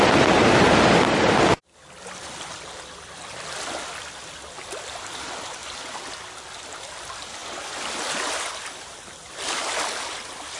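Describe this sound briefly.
Loud, steady rushing noise of running water.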